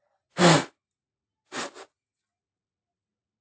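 A person sneezing once, loudly, about half a second in, followed a second later by a shorter, weaker double burst of breath.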